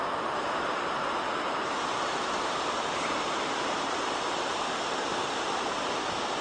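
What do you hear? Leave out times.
Steady rushing of a small waterfall, the Vloman Kill falls, heard across open water.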